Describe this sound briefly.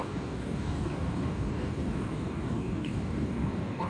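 Steady low rumble of surf and wind at the sea's edge, with a bird giving short, upward-hooked calls in small groups.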